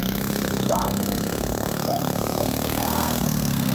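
Racing lawn mower's V-twin engine running loud as the mower drives by, its pitch climbing early on and falling away near the end.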